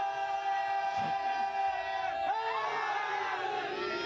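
A slogan (naara) shouted at a majlis: one long call held on a steady pitch, then rising and falling voices about two and a half seconds in.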